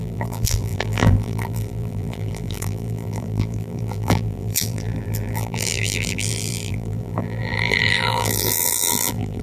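Disposable wooden chopsticks stirring noodles in a paper cup of instant ramen, with a few sharp clicks against the cup, then a loud slurp of noodles near the end. A steady low hum runs underneath.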